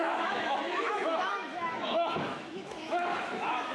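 Crowd of spectators yelling and shouting over one another, with a single thud about halfway through.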